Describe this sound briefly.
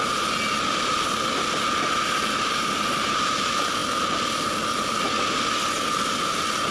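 Sawmill band saw running at a steady pitch with a constant high whine while it rips a log lengthwise into slabs.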